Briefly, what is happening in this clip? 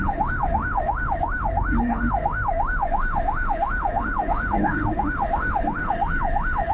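Ambulance siren on a fast yelp.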